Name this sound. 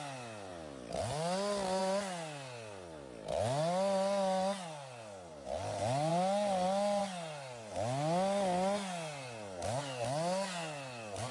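chainsaw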